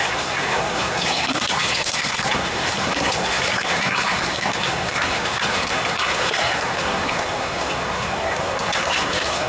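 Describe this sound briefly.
Creek water running steadily over riffles.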